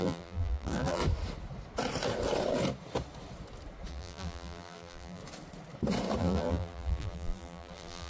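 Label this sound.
scraping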